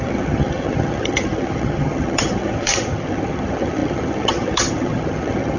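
2.5-inch external hard drive case clicking as its shell is pressed shut around the drive: a faint click, then two pairs of sharp clicks in the second half.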